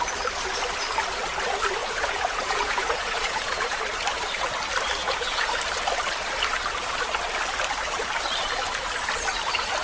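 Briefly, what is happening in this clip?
A steady, even sound of flowing stream water, a continuous rushing hiss that does not pause or change.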